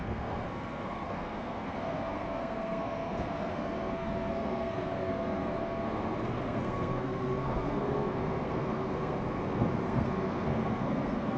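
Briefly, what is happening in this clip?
Onboard running sound of a JR 201 series electric train, heard inside a MoHa 200 motor car, which carries no chopper equipment, so there is no chopper whine: steady motor and wheel noise with a couple of sharp clicks from the rails.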